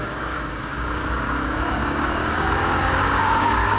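Motorcycle engine pulling up through the revs as the bike accelerates, heard from the rider's own bike with wind noise on the microphone growing louder as speed builds. A steady high tone comes in near the end.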